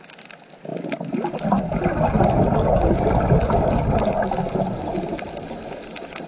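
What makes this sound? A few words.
diver bubbles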